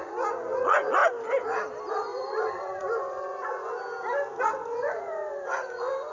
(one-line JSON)
{"title": "Lučany nad Nisou, Czech Republic - huskies", "date": "2013-03-11 09:27:00", "description": "my dog communicated with huskies.cz", "latitude": "50.77", "longitude": "15.20", "altitude": "718", "timezone": "Europe/Prague"}